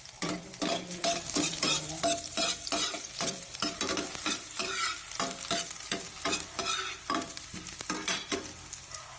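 Minced garlic sizzling in hot oil in a metal frying pan while a utensil stirs it, scraping and knocking against the pan about two or three times a second. The stirring stops about nine seconds in, with one more knock near the end.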